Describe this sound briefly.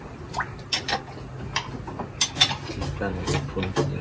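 Scattered light metallic clicks and taps of hand tools and parts working on an open boat diesel engine, its valve gear exposed.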